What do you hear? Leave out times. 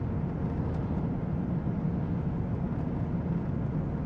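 A van driving at steady speed on a road, heard from inside the cab: a steady drone of engine and tyre noise, with a faint steady whine.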